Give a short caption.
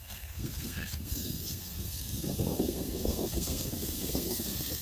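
Water hissing from a garden-hose spray nozzle as it jets onto the Farmall Cub tractor's steel cultivator shank, wheel and the dirt beneath, rinsing off fertilizer.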